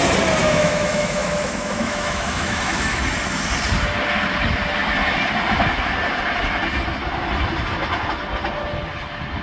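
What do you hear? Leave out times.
Electric-hauled passenger train of Intercity coaches running through a station at speed.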